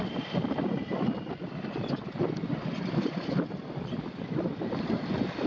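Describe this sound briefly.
Mack semi truck's E7 six-cylinder diesel engine running, with wind buffeting the microphone.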